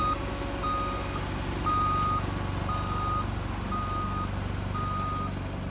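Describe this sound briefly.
Ingersoll Rand SV70 single-drum roller's diesel engine running steadily as the smooth steel drum rolls over dirt.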